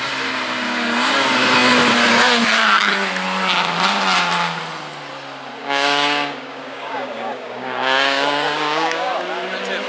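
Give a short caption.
Small hatchback race cars running an autoslalom, their engines revving up and dropping back over and over as they brake and accelerate between the cones. Tyres squeal at times.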